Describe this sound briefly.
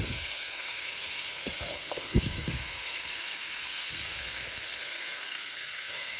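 Flour-dredged cod fillets frying in melted butter and lemon juice in a nonstick pan, a steady sizzle. A few brief knocks come as a wooden spatula moves the fillets.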